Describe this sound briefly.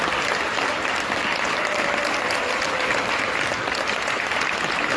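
An audience applauding steadily: many hands clapping at once.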